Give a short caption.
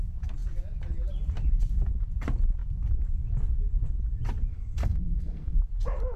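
Footsteps knocking irregularly on wooden boardwalk planks, over a steady low rumble.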